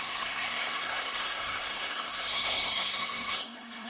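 Bandsaw blade cutting an eighth-inch-thick maple blank, a steady hissing saw cut that grows a little louder near the end and stops abruptly about three and a half seconds in, leaving only a faint steady hum.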